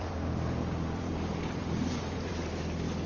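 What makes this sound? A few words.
boat engine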